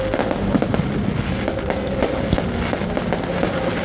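Fireworks display going off in rapid, irregular succession: sharp bangs and cracks, several a second.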